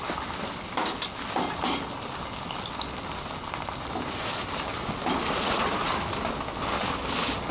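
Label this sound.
frying eggs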